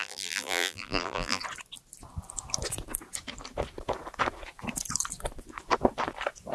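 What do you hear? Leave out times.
Close-miked eating sounds of cheese-topped spicy noodles with corn: wet chewing, smacking and slurping, heard as a dense run of small mouth clicks.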